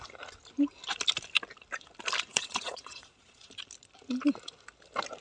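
Digging in dry, cracked mud with a bladed hand tool: irregular chopping, scraping and crunching of hard clods, with soil crumbling and trickling between strokes.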